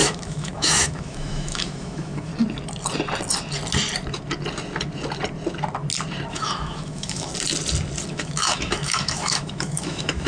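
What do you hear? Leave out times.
Close-miked chewing and biting of deep-dish pizza: wet mouth sounds with scattered crisp crunches and clicks, a few bites louder than the rest. A faint low hum sits underneath.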